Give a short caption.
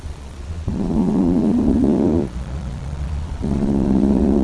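Frightened stray kitten giving long, low defensive growls.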